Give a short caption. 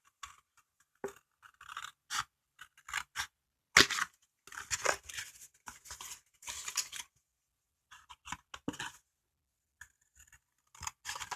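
Long flat-bottomed scissors cutting through thin cardboard from a candy box, in irregular runs of short crisp snips with pauses between them.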